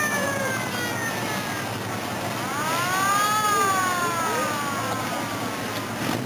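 A siren wailing twice, each time rising quickly and then falling away slowly, over the rumble of cars driving past.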